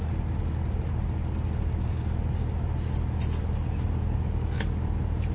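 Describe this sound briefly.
Steady low hum of an idling engine, heard from inside the vehicle's cab.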